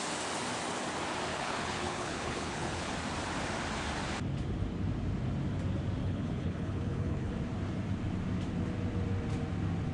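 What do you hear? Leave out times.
Tyres hissing on a rain-soaked road as a BYD/Alexander Dennis Enviro400EV battery-electric double-decker approaches and passes close by, the hiss swelling as it goes past.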